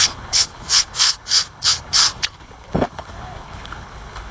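A run of scratchy, rustling strokes, about three a second, that stops about two and a half seconds in with a single sharp click.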